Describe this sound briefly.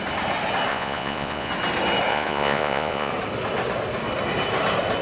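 Kawasaki C-1 military transport's two turbofan engines running as it flies a low pass: a steady rushing jet noise that swells and fades a little, with a thin high whine held throughout.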